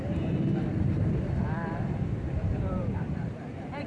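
Distant shouts from football players, with a couple of short calls about two seconds in, over a steady low rumble.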